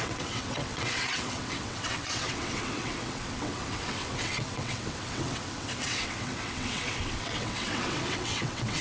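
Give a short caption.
Pages of a hardbound Leuchtturm1917 sketchbook with thick 180 g/m² paper being turned by hand: faint, scattered paper swishes and rustles.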